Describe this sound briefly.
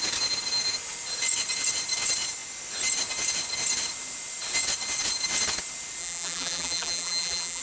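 Makita trim router on a CNC machine running a downcut bit through a cedar fence picket.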